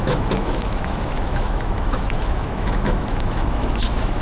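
Softened finish being scraped off a wooden radio-cabinet leg by hand: a run of short, irregular scratchy clicks.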